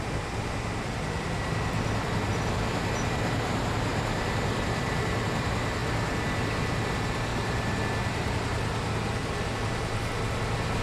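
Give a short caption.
Street traffic with a heavy vehicle's engine running as a steady low hum.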